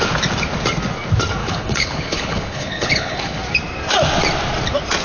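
Badminton rally: sharp racket strikes on the shuttlecock about once a second, with short shoe squeaks on the court floor and a murmur from the arena crowd.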